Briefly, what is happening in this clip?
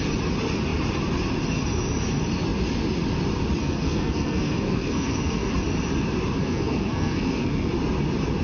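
Freight train of open-top goods wagons rolling steadily past at close range: a continuous loud rumble of wheels on rail, with brief faint high wheel squeals now and then.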